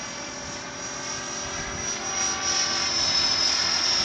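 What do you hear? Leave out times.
Blade 550 X electric radio-controlled helicopter in flight: a high, steady whine from its motor and drivetrain over the whir of the rotor blades.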